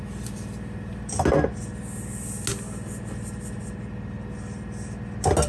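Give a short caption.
Electric hand mixer running steadily as its beaters whip cake batter.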